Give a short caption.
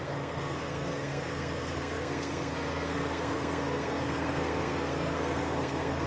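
Shantui SD16 crawler bulldozer's diesel engine running under load as it pushes brush and earth.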